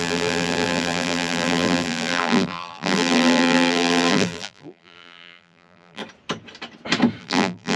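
Milwaukee 12-volt impact driver driving screws into a timber loft joist. It runs for about two and a half seconds, then again from about three seconds to nearly five, then gives a string of short bursts near the end as a screw is snugged down.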